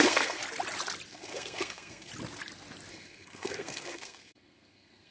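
Water splashing as a mirror carp is released from a floating sling and kicks away, followed by a few irregular splashes and sloshes. The sound cuts out suddenly about four and a half seconds in.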